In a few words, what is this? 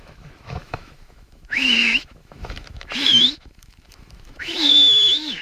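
human voice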